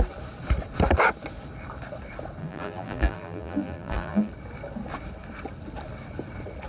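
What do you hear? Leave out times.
Low wind and water noise around a small boat on open water.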